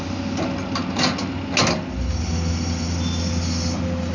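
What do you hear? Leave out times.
Heavy construction machine's diesel engine running at a steady pitch, with scattered sharp knocks and clanks.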